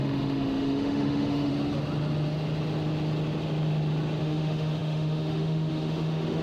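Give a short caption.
Dodge Ram pickup's diesel engine running hard and steady under load while pulling a weight sled.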